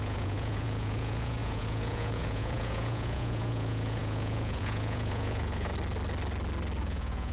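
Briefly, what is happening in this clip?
Can-Am Commander 1000 XT side-by-side's Rotax V-twin engine running at low trail speed.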